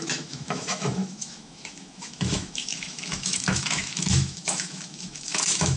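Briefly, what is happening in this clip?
Irregular knocks, clicks and handling noises of a corvina carcass being cut apart on a wooden cutting board with a filleting knife and kitchen scissors.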